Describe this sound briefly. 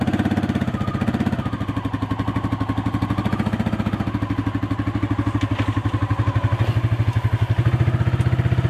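A steady engine idle.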